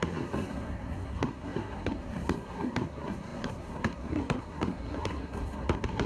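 Fireworks going off in a rapid, irregular series of sharp bangs, about two or three a second, coming closer together near the end.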